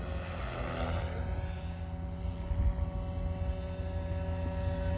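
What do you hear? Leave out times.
SAB Goblin 570 electric RC helicopter in flight: a steady high whine from its 6S-powered motor and main rotor. The pitch wavers and swings up and down as it banks and passes.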